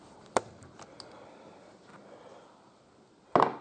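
Plastic clicks and handling rustle as the top air-filter cover of a Perla Barb 62cc chainsaw is unlatched and lifted off, with a sharp click about half a second in and a louder knock near the end.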